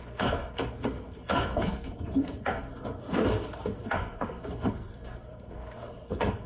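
A ladle beating stiff dhido dough in a metal saucepan: uneven knocks of the ladle against the pan and thick, sticky slaps of the dough, roughly one a second, as the porridge is worked hard.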